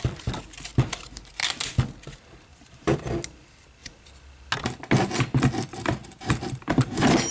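Tape wrapping being torn and peeled off a demolition hammer's housing, in several rough tearing and crinkling bursts. Mixed in are clicks, knocks and rattles as the housing parts are handled and pulled apart.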